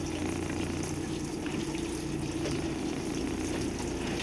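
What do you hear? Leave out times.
Steady hum of the fishing boat's engine mixed with water rushing along the hull, picked up by a camera's built-in microphone that records much noise, with a few scattered clicks.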